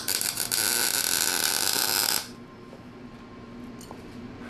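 Electric welding arc on the mini bike's brake bracket: one burst of about two and a half seconds that cuts off suddenly.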